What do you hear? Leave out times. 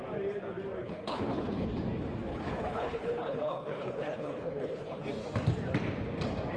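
Nine-pin bowling balls thudding onto the lanes and knocking down pins, several sharp knocks, over constant chatter of voices.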